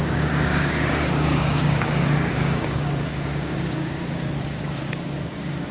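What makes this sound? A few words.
engine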